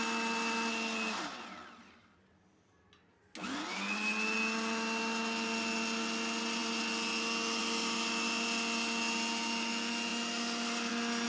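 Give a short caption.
Electric mixer grinder blending soap and water.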